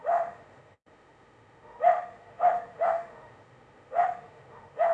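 A dog barking: about six short, separate barks at uneven intervals, one near the start and the rest after a pause of more than a second.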